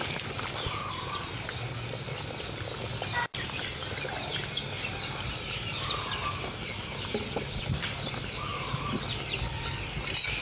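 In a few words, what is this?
rooster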